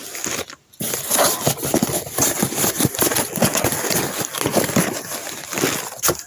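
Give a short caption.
Cardboard box and plastic packaging being handled and opened.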